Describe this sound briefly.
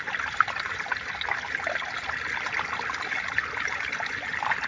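Shallow water trickling along a small ditch: a steady light babble with many small splashy ticks.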